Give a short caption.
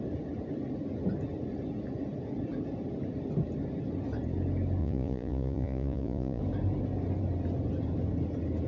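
Car cabin noise while driving slowly: a steady low engine and road rumble.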